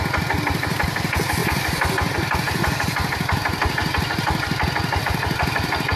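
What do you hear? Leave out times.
Kubota walk-behind tractor's single-cylinder diesel engine running steadily with a rapid, even knocking beat of its firing strokes.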